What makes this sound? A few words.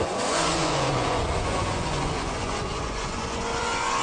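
car engine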